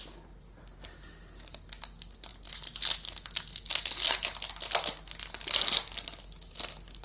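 Foil wrapper of a 2013 Topps Update baseball card pack being torn open and crinkled by hand. The crackling builds about one and a half seconds in and is loudest in the middle, then dies away as the cards are pulled out.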